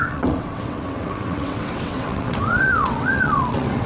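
Whistled notes: a short gliding whistle at the start, then two arched notes near the end, each rising and then falling. A single sharp click comes about half a second in.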